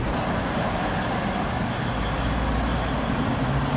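Steady road traffic noise from cars and buses on a road, with a deeper low rumble through the middle as a heavier vehicle passes.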